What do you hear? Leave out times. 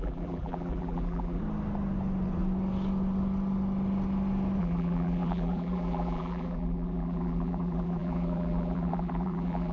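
Supercharged 6.2-litre V8 of a six-speed manual Dodge Challenger Hellcat running hard at track speed, heard from inside the car.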